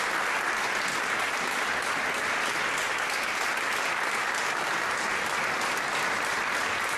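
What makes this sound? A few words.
audience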